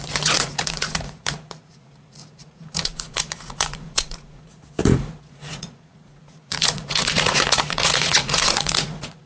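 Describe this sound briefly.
Trading-card booster pack wrapper crinkling as it is handled, in three bursts.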